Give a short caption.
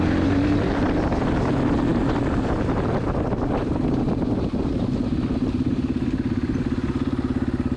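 Four-stroke single-cylinder dirt bike engine running under way at part throttle.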